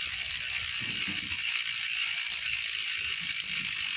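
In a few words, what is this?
bicycle freehub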